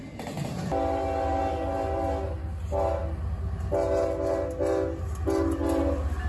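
A CSX diesel locomotive's horn sounds a chord of several notes in a series of blasts: one long, one short, then two more. Under the horn runs the steady low rumble of the locomotive and train. For about the first second, a passing freight train's wheels rumble before the horn begins.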